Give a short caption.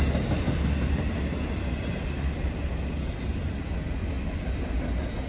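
CN freight train rolling past at track side: a steady, loud rumble of steel wheels on the rails as the cars go by.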